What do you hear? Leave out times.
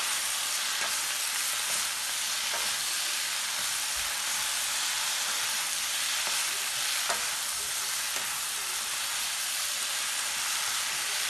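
Vegetables stir-frying in a hot pan with stir-fry sauce just added.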